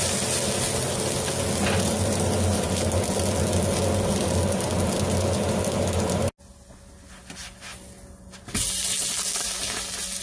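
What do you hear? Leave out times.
French toast (egg-soaked bread) sizzling and crackling as it fries in a hot stainless steel pan.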